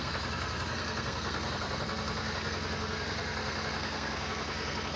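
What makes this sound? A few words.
drilling rig engine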